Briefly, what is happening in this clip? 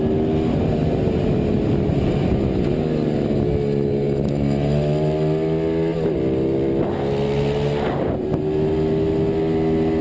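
Single-cylinder pit bike engine at racing speed, heard from a camera mounted on the bike: the engine note climbs through the gears, breaks at each shift, and drops off into corners, over and over as it laps.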